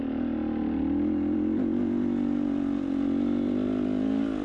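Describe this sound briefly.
Off-road motorcycle engine running while being ridden, its pitch wavering up and down.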